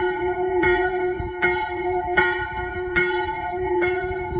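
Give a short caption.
The single small turret bell of the Marienkapelle on the Sulperg, Wettingen, ringing.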